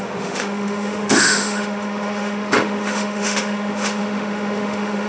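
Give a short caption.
MIG welder switched on, its transformer humming steadily, with sharp clicks and knocks as the welding torch is handled.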